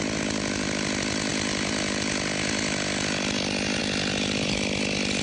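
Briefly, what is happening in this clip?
Chainsaw engine running at a steady pitch, held at an even speed with no rise or fall.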